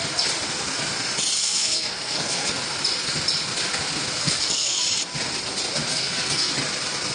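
Automatic steel wire cutting machines running, with repeated sharp clicks and two short hisses of air from their pneumatic cylinders, about a second in and again around four and a half seconds in.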